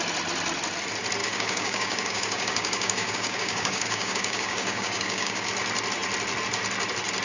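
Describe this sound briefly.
Belt-driven coil winding machine running, winding enamelled copper wire onto a transformer bobbin.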